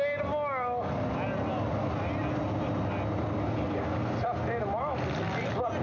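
Several IMCA sport mod dirt-track racecars running their V8 engines at race speed. Engine pitch rises and falls as they lift and get back on the throttle through the turn.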